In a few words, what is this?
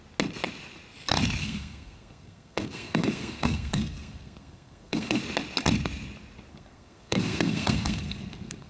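fireworks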